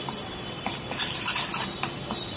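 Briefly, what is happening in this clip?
Steel spoon beating yogurt and spice powders in a small stainless steel bowl.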